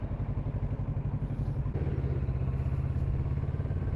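Kawasaki Z650RS parallel-twin motorcycle engine running at low speed through a turn and pulling away. Its note changes abruptly about two seconds in and it gets slightly louder.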